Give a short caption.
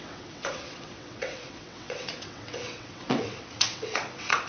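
Alessi Alessandro M corkscrew being twisted by hand to back the cork out of its body.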